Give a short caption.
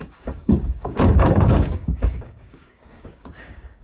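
Thuds and bangs on a closet door that carries an over-the-door mini basketball hoop, as the ball and the players hit it.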